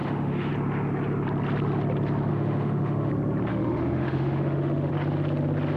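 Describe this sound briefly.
Boat engine running steadily under way as a seine net pays out over the stern.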